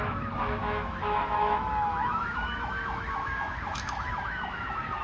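Emergency-vehicle sirens sounding together: a slow falling wail, joined about two seconds in by a fast yelp of about three sweeps a second, over a steady low rumble.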